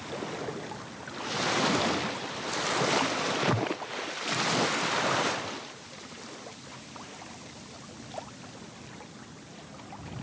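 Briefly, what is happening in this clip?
Waves washing in.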